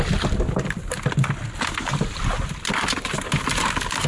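Sounds aboard a small wooden fishing boat at sea: a steady low rumble of water and wind, with scattered knocks and a quick run of sharp clicks about three seconds in as the fish and gear are handled on deck.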